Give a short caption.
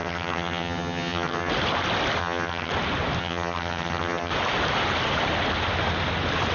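Aquarium water churning and splashing at the surface where a stream of bubbles breaks, a steady rushing that swells and dips.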